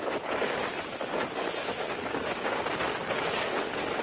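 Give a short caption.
Wind rushing past a moving passenger train coach and buffeting the microphone, over the running rattle of the carriage on the track. It is a steady, loud rushing noise with faint rapid ticks through it.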